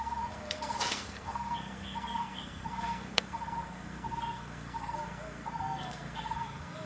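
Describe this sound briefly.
Birds calling: scattered chirps, a short rapid trill.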